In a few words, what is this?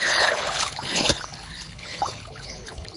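swimming splash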